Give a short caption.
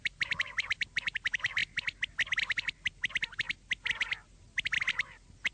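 Recorded game-bird calls played back as a hunting lure: loud, rapid, harsh calls repeated almost without pause.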